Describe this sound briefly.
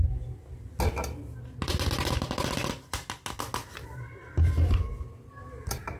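Hard plastic toy kitchen pieces clicking and clattering as they are picked up, handled and set down, in irregular bursts with a few denser rattling runs.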